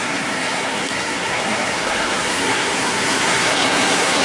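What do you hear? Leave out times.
Kintetsu electric train running past on the platform track.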